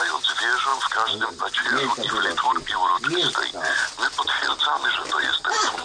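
Continuous talk from a radio broadcast.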